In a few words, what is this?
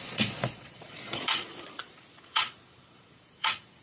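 electric fence charger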